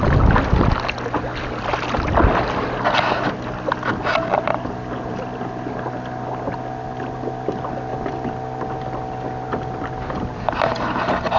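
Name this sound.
kayak paddle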